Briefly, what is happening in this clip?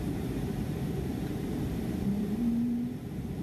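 Steady low rumble of a Boeing 757-200's engines and rushing air, heard inside the passenger cabin during the climb after takeoff.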